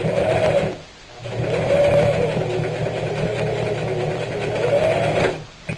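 Singer electric sewing machine stitching through fabric in two runs, a short one and then a longer one of about four seconds, the motor's pitch rising as it speeds up and falling as it slows. Two quick clicks follow near the end.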